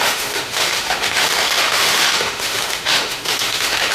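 Packaging crinkling and rustling in irregular bursts as items are handled in a gift box.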